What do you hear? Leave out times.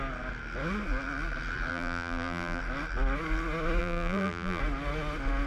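Motocross dirt bike engine heard from on board, revving up and dropping back over and over as the rider accelerates and eases off around the track, with wind rumble on the microphone.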